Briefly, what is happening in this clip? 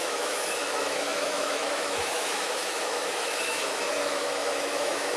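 Handheld hair dryer running steadily, blowing air onto hair wound on a round brush, with an even rush and a faint steady hum.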